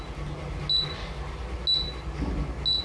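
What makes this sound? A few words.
induction cooker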